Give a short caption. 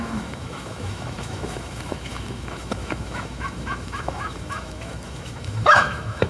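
Cattle lowing now and then in a livestock yard, short low calls.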